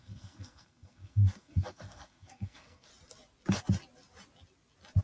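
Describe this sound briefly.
Scattered soft thumps and clicks with faint rustling.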